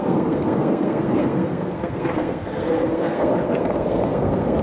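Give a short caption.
Skateboard wheels rolling over rough asphalt, a steady rumble, with wind buffeting the microphone.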